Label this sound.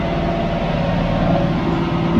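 concrete truck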